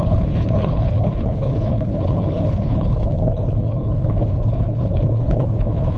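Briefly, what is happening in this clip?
Steady rushing rumble of wind buffeting the microphone, with bicycle tyres rolling underneath, while riding along at speed.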